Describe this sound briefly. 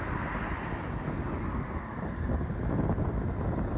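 Outdoor background rumble that swells and fades several times, heaviest in the low end.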